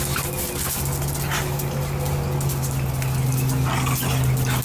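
Dogs moving about and sniffing each other, with a few faint short clicks and scuffs over a steady low hum; no barking.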